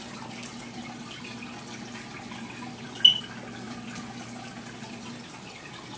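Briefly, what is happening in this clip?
Aquarium filter running: water trickling and dripping over a steady low hum.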